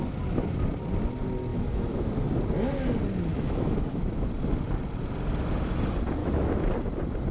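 Adventure motorcycle riding along an open road: heavy wind rush on the microphone over the running engine, with the engine pitch briefly rising and falling a couple of times in the first half.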